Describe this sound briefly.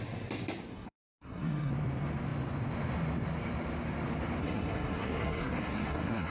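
GO Transit commuter train of bilevel coaches passing close below, a steady rumble with the wheels rapidly clicking over the rails.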